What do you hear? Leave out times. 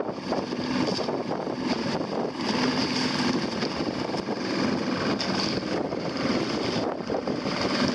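A small boat's motor running steadily while towing a dinghy on a line, with strong wind buffeting the microphone over the rush of choppy water.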